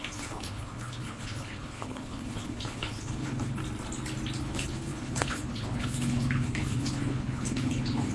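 Himalayan kitten lapping milk from a shallow lid: many quick, wet tongue clicks, over a steady low hum.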